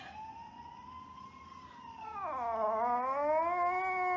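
Poodle howling: a thin, long drawn-out call that slides slowly upward, then about halfway through swells into a louder, fuller howl that dips, climbs back and is held steady.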